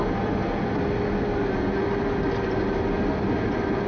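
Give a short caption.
Caterpillar D6 bulldozer's diesel engine running steadily, with a constant hum.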